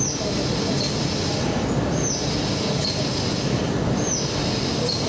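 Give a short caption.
CNC machining centre spindle tapping M6 threads into a cast-iron engine block, one hole after another.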